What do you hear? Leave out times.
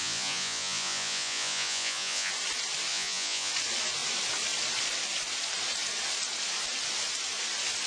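Heavy rain falling steadily in a thunderstorm, an even hiss.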